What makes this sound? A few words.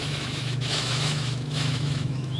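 plastic bag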